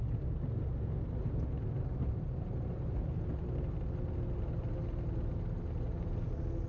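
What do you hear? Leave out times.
Diamond DA42 twin's engines and propellers running at low power, a steady drone heard inside the cabin as the aircraft rolls along the runway.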